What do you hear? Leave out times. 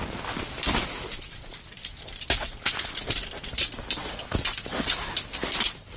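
Folding camp table's metal-tube frame being opened out by hand: an irregular string of clicks and clatters from its legs and joints.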